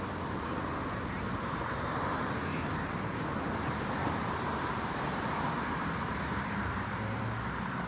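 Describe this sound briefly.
Road traffic on a city street.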